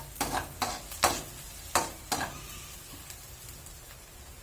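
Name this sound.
frying food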